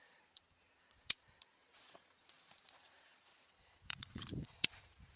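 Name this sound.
climbing gear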